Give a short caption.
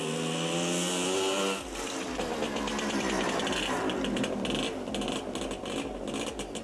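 Jawa Pionýr 21 moped's small two-stroke single-cylinder engine running under throttle as it approaches.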